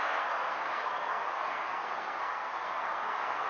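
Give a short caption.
Steady distant roar of an Airbus A300-600ST Beluga's jet engines as it descends on final approach.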